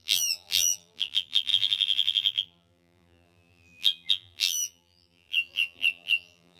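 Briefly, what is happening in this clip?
Grey-cheeked bulbul (cucak jenggot) singing.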